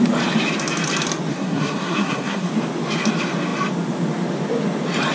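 Spinning reel being cranked in four short bursts, its gears whirring and clicking, as a hooked sturgeon is reeled in, over a steady low rumble.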